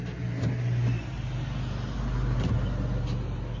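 Steady low mechanical hum, like an idling motor, with a few light knocks, the sharpest near the end.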